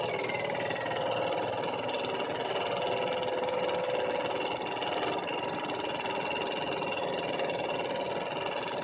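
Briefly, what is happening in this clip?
Milling machine cutting aluminium plate with a large spinning cutter.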